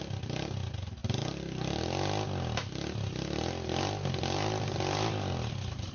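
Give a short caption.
Keeway Cafe Racer 152's single-cylinder engine running through a freshly fitted bullet exhaust pipe, its pitch rising and falling as it is revved repeatedly.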